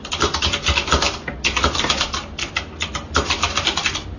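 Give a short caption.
Typing on an RK Royal Kludge S108 typewriter-style mechanical keyboard with blue switches, very clicky.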